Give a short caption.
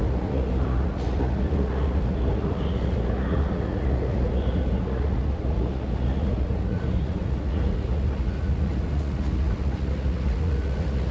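Long station escalator running: a steady low mechanical rumble from its moving steps and drive, with faint short beeps now and then.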